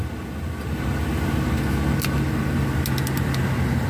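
Vehicle engine and tyre noise on a wet road, heard from inside the cab while driving: a steady low hum, with a few short clicks between about two and three and a half seconds in.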